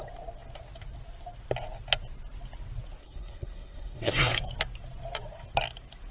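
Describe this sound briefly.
Water moving around an underwater microphone.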